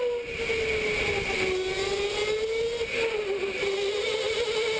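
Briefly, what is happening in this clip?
Electric go-kart's motor whining at speed, its pitch sinking as the kart slows into corners and climbing again out of them, several times over.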